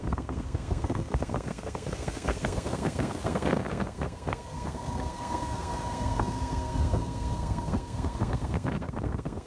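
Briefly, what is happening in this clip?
Heavy wind buffeting the microphone on a bass boat running at speed, with its Mercury outboard motor running underneath.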